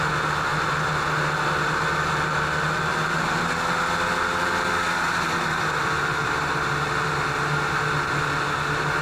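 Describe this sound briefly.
Small hovercraft's engine and fan running loudly in a constant drone, heard from on board. The engine pitch rises and falls a few times as the throttle is changed.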